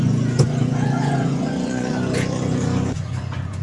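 Steady low hum from a karaoke PA speaker with its microphone channel live, with a couple of light handling clicks. The hum drops away sharply about three seconds in.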